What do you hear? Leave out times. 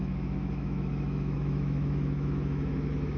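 SDLG motor grader's diesel engine running steadily close by, its pitch stepping up and down a few times as the revs change.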